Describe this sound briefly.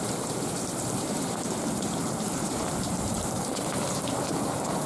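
Steady rain falling, with many small drops ticking throughout.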